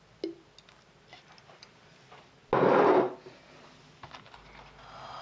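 Kitchen handling sounds: a few light taps and clicks, then a loud scraping clatter lasting under a second about two and a half seconds in. A steady hiss starts near the end.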